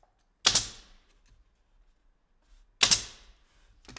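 Pneumatic brad nailer firing twice, about two seconds apart, each a sharp clack as it drives a nail into the glued plywood drawer box.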